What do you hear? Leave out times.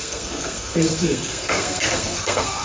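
Chopped onions sizzling as they fry in a pan and are stirred.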